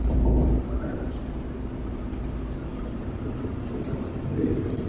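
A few faint computer mouse clicks, several in quick pairs about a second and a half apart, over near-silent room tone, with a brief low rumble in the first second.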